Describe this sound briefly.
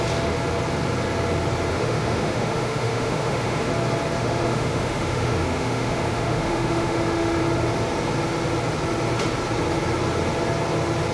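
Steady, loud industrial machinery drone with several constant hum tones inside a steel ship compartment, unchanging throughout.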